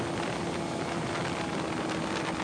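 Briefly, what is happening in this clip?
Mini jet boat's engine running steadily under way, its pitch shifting slightly a few times, with wind noise on the microphone.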